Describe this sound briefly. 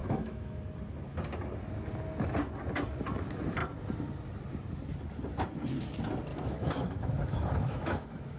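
Kobelco hydraulic excavator at work: its diesel engine runs steadily while the steel bucket scrapes and knocks against rock, with repeated sharp clanks and impacts.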